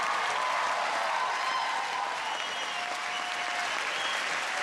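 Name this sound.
audience applause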